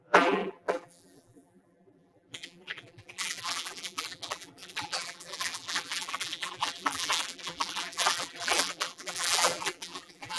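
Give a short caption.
Cardboard hobby box of Topps Inception baseball cards being opened: several short cardboard scrapes and rustles.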